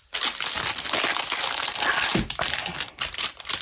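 Bubble wrap and plastic packaging crinkling in quick, irregular bursts as albums are unwrapped by hand, starting a moment in and loudest a little past the middle.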